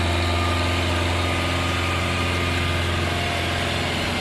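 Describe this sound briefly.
Farm tractor's diesel engine running steadily under load.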